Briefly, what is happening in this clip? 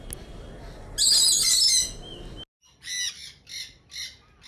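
Conures squawking.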